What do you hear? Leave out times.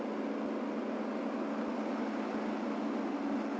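John Deere D170 lawn tractor's V-twin engine running steadily under load, with the mower deck's blades spinning as it cuts grass.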